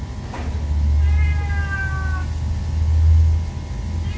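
A wet Maine Coon cat meowing while held up during its bath: three drawn-out meows, each falling in pitch, one ending just after the start, one about a second in, and one beginning near the end. A low rumble runs beneath them.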